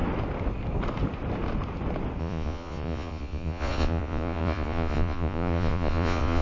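Wind buffeting the action camera's microphone and knobby tyres rolling over a dirt trail as a Kellys Swag mountain bike descends, with the bike rattling over bumps and a sharp knock about three and a half seconds in.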